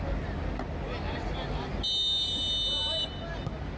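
Referee's whistle blown for kick-off: one steady, high-pitched blast of a little over a second, starting about halfway through, over faint open-field background noise.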